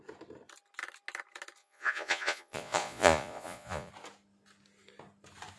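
Clicks and knocks of plastic being handled as the last screw comes out and the white plastic casing of a wall-mounted electric fan heater is lifted off, with the loudest clatter about three seconds in.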